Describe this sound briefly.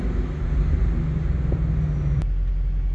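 Ford Mustang GT's V8 engine heard from the cabin, running through the gears.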